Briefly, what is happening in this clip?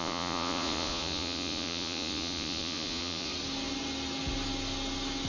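Steel rolling mill machinery running, a steady industrial hum and whir from the roller conveyors that carry the finished beams.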